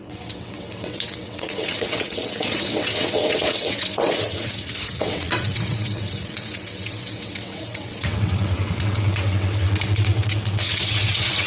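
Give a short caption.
Rasam spice paste and dried red chillies sizzling as they fry in oil in a metal pan, with a spatula stirring and scraping.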